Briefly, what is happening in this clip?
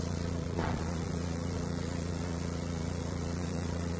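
A small engine-driven water pump runs steadily while water hisses out of a hose spray wand against the metal of a combine harvester.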